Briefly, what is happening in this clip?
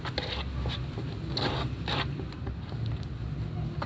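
Kittens' paws and claws scrabbling and scratching on a cardboard box and a blanket as they play, a series of short scratches and taps.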